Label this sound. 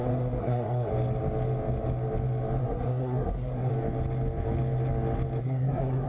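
outboard motor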